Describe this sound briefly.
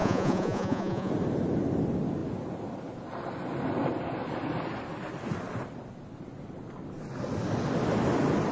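Ocean surf: three swells of rushing water that rise and fade.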